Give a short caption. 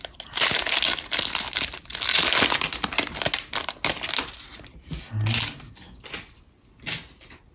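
Foil trading card pack wrapper crinkling and tearing open by hand.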